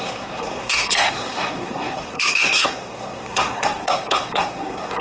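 West Highland white terrier giving a run of short, sharp, high-pitched yaps in play, about a dozen in quick bunches.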